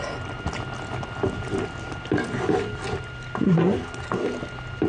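A person chewing a bite of vegan meat substitute: soft wet mouth clicks, with a short hummed sound about three and a half seconds in. A faint steady high whine runs underneath.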